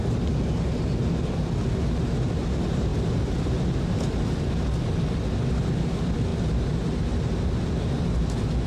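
Steady rumble and hum of an Embraer 190 airliner's twin turbofan engines, heard from inside the cabin as the jet taxis. A few faint ticks come near the end.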